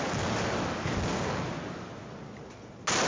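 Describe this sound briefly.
Demolition explosive charges going off in a rapid series of sharp blasts.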